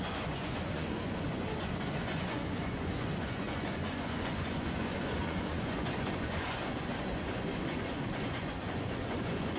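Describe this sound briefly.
Freight train cars rolling past, their wheels clattering steadily over the rail joints.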